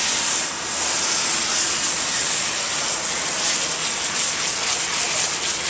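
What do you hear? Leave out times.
Steady, loud noise of fire apparatus working a large building fire. Diesel engines run the pumps and water streams from aerial ladders pour onto the burning buildings, with voices in the background.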